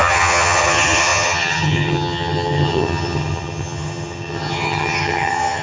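Cordless 48V lithium-ion pressure washer gun running, its small motor pump whining steadily while the water jet sprays with a hiss. The sound starts abruptly, sags a little in the middle and rises again near the end.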